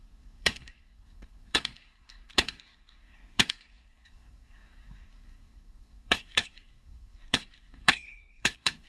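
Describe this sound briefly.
Gunshots fired one at a time and in quick pairs, about twenty in irregular strings.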